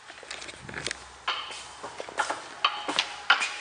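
Scattered light clicks and knocks as a removed suspension assembly is handled on a concrete shop floor, with faint voices in the background.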